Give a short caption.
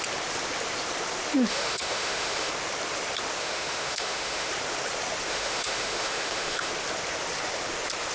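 Longsat fruit being peeled and eaten by hand: scattered sharp clicks and snaps of the skin splitting and of the mouth, about a dozen in all, over the steady rush of a stream.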